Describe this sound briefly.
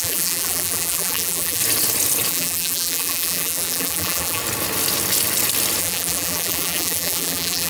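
Brown sauce sizzling and bubbling in a frying pan as fried tempura pieces are turned in it with chopsticks.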